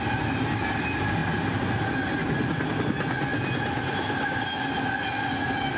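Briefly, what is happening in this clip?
Loaded double-stack container well cars rolling past on a curve: steel wheels squealing against the rail in a steady high ringing tone over the rumble and clatter of the wheels.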